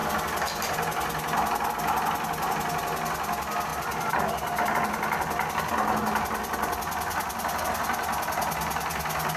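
Homemade single-cylinder steam engine with a large wooden flywheel, running steadily on steam from a pressure cooker, with a fast, even mechanical beat.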